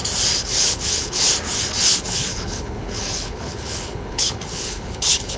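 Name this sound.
marker pen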